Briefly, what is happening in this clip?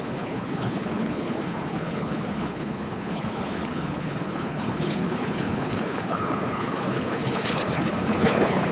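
Small birds chirping in short, repeated high chirps over steady low background noise of the street.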